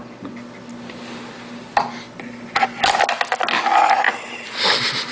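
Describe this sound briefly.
Miniature tabletop pool balls: a few single sharp clicks.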